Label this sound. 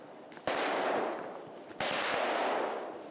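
firecracker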